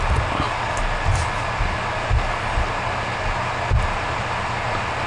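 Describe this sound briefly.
Steady hiss and low hum of room tone, with a few soft, brief low thumps scattered through it.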